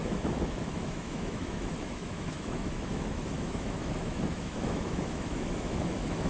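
Wind rumbling on the microphone over the steady wash of breaking surf.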